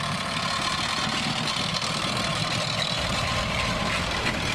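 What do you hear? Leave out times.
Tracked light tank's engine running steadily as it drives over grass.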